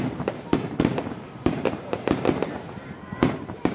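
Fireworks display: aerial shells bursting one after another in quick, irregular succession, about a dozen sharp bangs, roughly three a second.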